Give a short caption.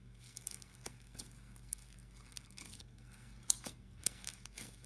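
Clear slime with glitter, crushed eyeshadow and foam beads being kneaded and stretched by hand.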